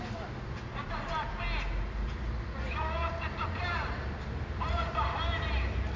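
People talking in short phrases, not clearly enough to make out, over a steady low rumble of traffic or an idling engine.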